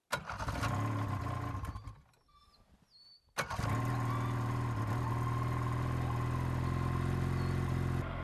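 Snowmobile engine started: it runs for about two seconds and stops. About three and a half seconds in it starts again and keeps running at a steady idle.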